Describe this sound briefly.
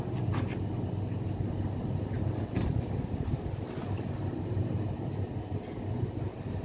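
A small engine running steadily at a constant speed, with a few light knocks over it.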